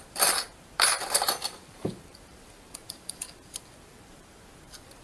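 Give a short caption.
Metal keywork of a clarinet lower joint being handled and adjusted.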